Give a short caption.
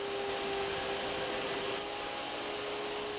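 Table saw motor starting and spinning up, running steadily while a board is ripped.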